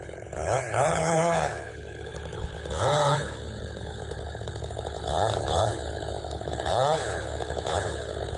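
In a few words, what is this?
chainsaw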